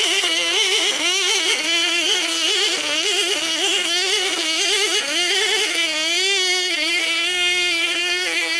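Chinese-made STIHL 070 copy, a large two-stroke chainsaw, ripping lengthwise through an ironwood (ulin) log. The engine note wavers up and down under load, then holds steady about five and a half seconds in.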